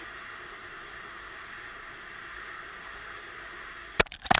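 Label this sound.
wind, impact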